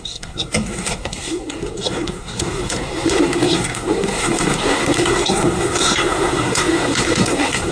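An M5 bolt being screwed into a T-nut with a hex key: a scattered run of small metallic clicks and taps as the key turns and shifts in the bolt head, over a faint steady hum.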